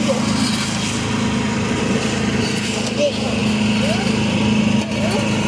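A small engine running steadily, with men talking in the background.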